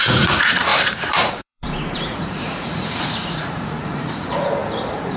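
The noise of a scuffle: rapid knocks, clicks and rustling that break off suddenly about one and a half seconds in. After that comes a faint steady hum with a few faint high chirps.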